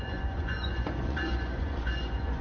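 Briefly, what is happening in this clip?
GE Dash-9 diesel-electric locomotive running as it approaches and passes close by, its deep engine rumble and a steady faint whine growing gradually louder.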